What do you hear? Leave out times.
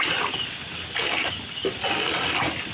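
Milk squirting from a cow's teats into a plastic bucket of frothy milk during hand milking.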